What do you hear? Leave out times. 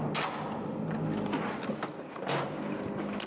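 Metal key clicking and scraping in a hotel room door lock, a string of sharp clicks.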